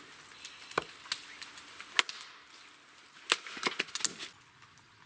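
Hatchet chopping short firewood logs on a wooden chopping block: a series of sharp, uneven chops with smaller knocks of wood among them, the two loudest strikes near the middle.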